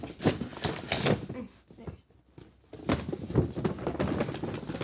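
Cardboard boxes rustling, scraping and knocking as a tall doll box is pulled out of a larger shipping box, with a short lull about two seconds in.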